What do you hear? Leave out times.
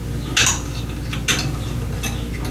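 Irregular sharp metallic clicks and light scrapes of a tool working a retaining clip out of an FOA coilover shock's end cap, about a dozen clicks at uneven intervals.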